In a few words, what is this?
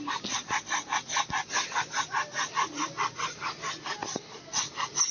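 hand saw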